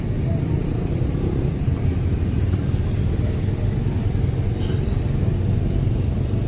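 A steady low rumble that holds at the same level throughout, with no distinct events.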